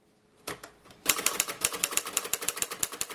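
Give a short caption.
Torpedo 15 portable typewriter being typed on: fast runs of sharp key strikes in bursts, broken by pauses.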